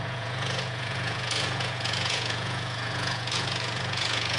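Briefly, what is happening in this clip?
Electric scroll saw running with a steady motor hum, its thin reciprocating blade cutting through olive wood with an uneven rasp that comes and goes as the piece is fed and turned.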